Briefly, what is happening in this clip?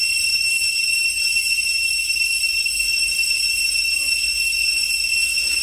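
Cicadas droning in a steady, unbroken high-pitched whine.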